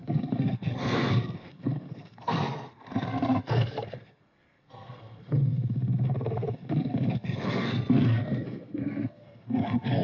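Sound-designed werelion roars built from big-cat roars: two long bouts of loud, repeated roaring, the second starting about halfway through and breaking into short bursts near the end.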